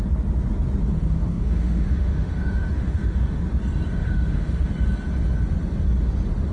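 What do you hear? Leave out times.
Freight train with GE Dash 9 and ES40DC diesel locomotives rolling past, a steady low rumble.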